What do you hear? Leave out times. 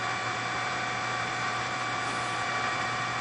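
Steady hiss with a low electrical hum and faint steady tones on an open live broadcast audio feed, with no voice on the line.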